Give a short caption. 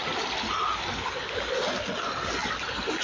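Shallow river water trickling and splashing around a person wading, with a few sharp clicks scattered through.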